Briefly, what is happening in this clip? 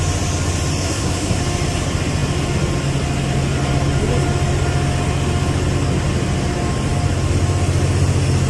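Steady drone of heavy industrial plant machinery: a continuous low hum under an even hiss.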